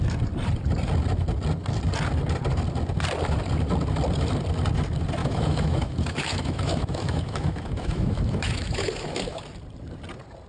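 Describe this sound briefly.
Kayak hull pushing through thin skim ice on a lake: continuous crunching and crackling as the ice breaks and scrapes along the plastic hull.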